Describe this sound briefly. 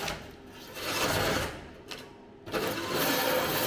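Cordless drill spinning a small wire brush against the steel bodywork of a Ford Capri, scrubbing off surface rust.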